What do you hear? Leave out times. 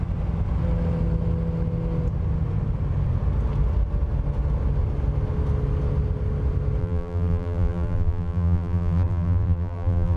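Mk1 Mazda MX-5's four-cylinder engine running hard on track, its note stepping and gliding up and down in pitch with throttle and gear changes, over a heavy low rumble.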